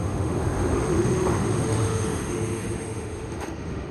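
A road vehicle passing close by: a steady rumbling noise with a droning hum that swells and then fades over a few seconds. There is a short click near the end.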